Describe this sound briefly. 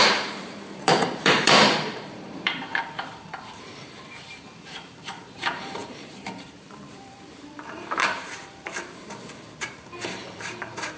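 Adjustable wrench and hands working the brass service valves of a refrigeration compressor.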